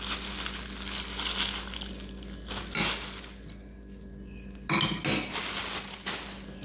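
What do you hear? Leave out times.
Metal spoons clinking and scraping against bowls on a table.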